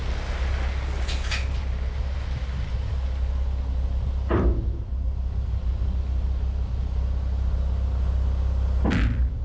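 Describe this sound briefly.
Heavy truck engine running steadily with a deep low rumble.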